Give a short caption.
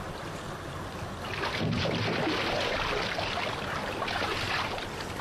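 Water noise.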